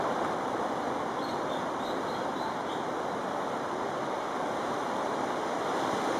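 Steady rushing outdoor background noise, with a few faint high chirps, likely from a small bird, about one to two and a half seconds in. The sound cuts off abruptly just before the end.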